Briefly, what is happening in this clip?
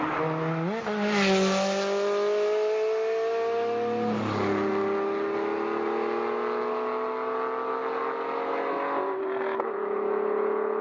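Ferrari 360 Challenge Stradale's V8 accelerating hard through the gears, the engine note rising and dropping back with each upshift, again and again.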